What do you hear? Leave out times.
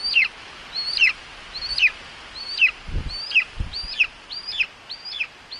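Golden eagle nestling begging for food as a parent brings prey to the nest.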